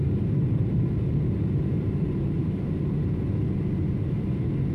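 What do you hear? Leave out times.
Jet airliner cabin noise on the approach to landing: the engines and rushing airflow make a steady low rumble, with a faint steady hum over it.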